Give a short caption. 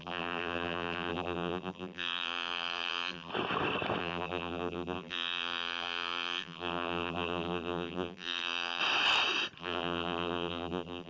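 Diver breathing through a demand regulator, heard over the diving communication line.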